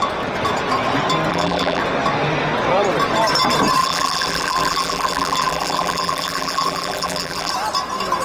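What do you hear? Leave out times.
Metallic ringing and clinking from the harness and chains of a mule dragging a stone-loaded sled over sand.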